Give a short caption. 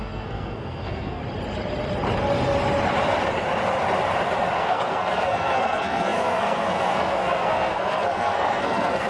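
Keihan 8000-series electric train running past at speed.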